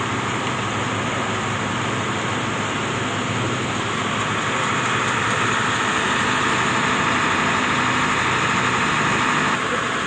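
Steady rushing of a swollen stream after heavy rain, its water flowing fast past a fallen pole and branches. It grows somewhat louder for a few seconds midway.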